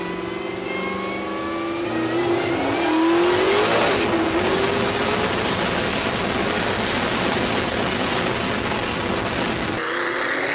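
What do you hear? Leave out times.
Off-road prerunner truck's engine accelerating hard up through the gears, its pitch climbing and dropping back at each upshift, heard from inside the cab.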